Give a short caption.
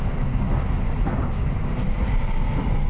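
Toei Type 5500 subway train running, heard from inside the car: a steady rumble of wheels and running gear.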